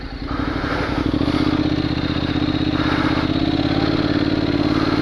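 Honda NC750X DCT's parallel-twin engine pulling away from a stop, growing louder over the first second or so and then running at a steady note as the bike rides on.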